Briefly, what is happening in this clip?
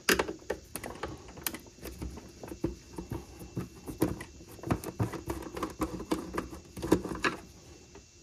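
Hand screwdriver turning screws out of a Keurig K-Supreme coffee maker's plastic base, with the plastic housing being handled: a run of small clicks, ticks and scrapes, with a few louder knocks.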